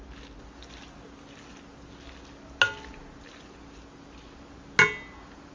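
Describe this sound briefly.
Kitchenware clinking as dumpling filling is stirred in a stainless steel pot with a wooden spatula.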